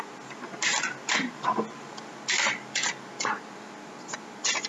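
A deck of oracle cards being shuffled by hand: a string of about seven short, sharp card slaps and snaps at uneven intervals.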